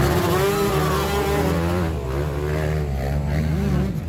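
Motocross bike engines revving up and down as riders churn through a deep mud hole. The low engine note drops away about four seconds in.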